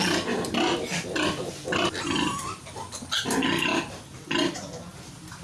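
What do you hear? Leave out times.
Newborn piglet squealing and grunting while it is held to have its needle teeth clipped. Short grunts run throughout.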